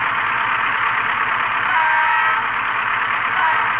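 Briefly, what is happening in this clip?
ESU LokSound Select sound decoder in an HO-scale GE U20C model locomotive, playing a GE FDL diesel engine idling through the model's small speaker.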